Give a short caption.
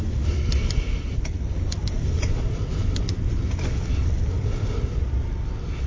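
Mountain bike rolling along a leaf-covered dirt singletrack: a steady low rumble of tyres on the trail and wind on the handlebar camera.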